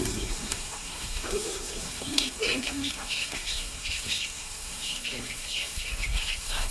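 Wild birds calling: a run of short, high chirps, with a few short lower notes near the start. A low rumble swells about five and a half seconds in.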